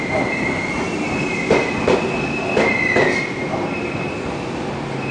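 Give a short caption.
Seibu 2000-series electric commuter train pulling into the platform: the running noise builds and its wheels click over the rail joints.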